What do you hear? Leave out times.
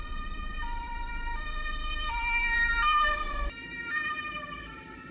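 Heavy low rumble of driving noise.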